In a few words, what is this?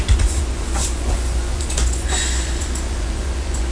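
clicks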